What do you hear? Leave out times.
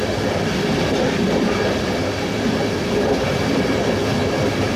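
Diesel-hauled passenger train running steadily along the line: the GM-engined locomotive's engine drones on steady low tones while the wheels clatter over the track.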